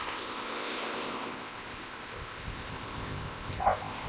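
Small waves lapping and breaking along a lake shore, with wind buffeting the microphone. A dog gives one short bark near the end.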